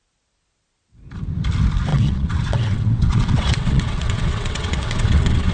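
Mini excavator's small diesel engine running steadily with mechanical clatter, coming in about half a second in.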